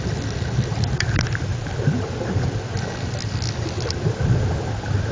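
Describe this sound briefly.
Water heard from underwater.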